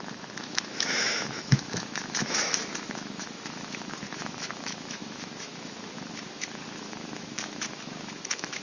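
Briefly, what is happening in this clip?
A kitten purring softly and steadily while it nurses, with scattered faint clicks over the purr.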